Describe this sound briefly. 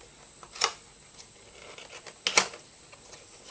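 A cardboard retail box being opened and a clear plastic packaging tray slid out by hand: scattered light rustles and clicks of card and plastic.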